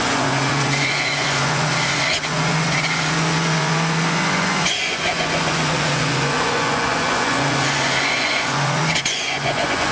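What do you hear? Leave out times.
2014 MINI Cooper S's turbocharged four-cylinder engine pulling hard at track speed.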